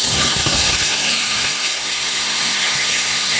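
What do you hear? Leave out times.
Corded angle grinder with a thin cut-off disc cutting through the rusted sheet-steel lower edge of a car door, its motor whine wavering under load.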